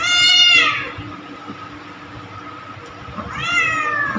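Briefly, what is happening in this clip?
Wet blue British Shorthair cat meowing while being towel-dried.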